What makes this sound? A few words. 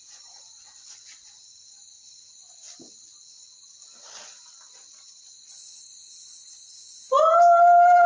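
conch shell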